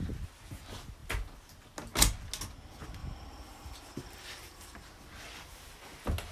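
Glass bifold doors being opened: handle and latch clicks, a sharp clack about two seconds in and a knock near the end, over low rumbling handling noise.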